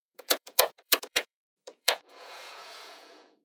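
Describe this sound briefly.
Neodymium magnetic balls snapping together as panels of balls are pressed into place.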